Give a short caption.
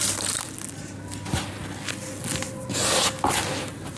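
Dry, crunchy yellow sand handled in a plastic bucket.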